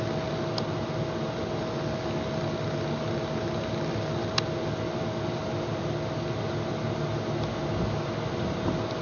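Steady low mechanical hum with a constant tone running through it, unchanging throughout. A single sharp click sounds about halfway through.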